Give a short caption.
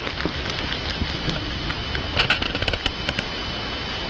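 Steady loud hiss with a thin high whine, over which a hamster chewing a leaf of bok choy makes scattered crackling clicks.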